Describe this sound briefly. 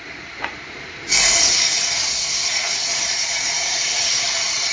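Table-mounted circular saw cutting pallet boards crosswise into short blocks.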